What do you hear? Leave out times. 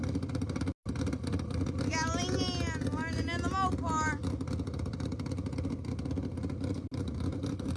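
Dodge Demon drag car's engine running steadily at idle, with no revving.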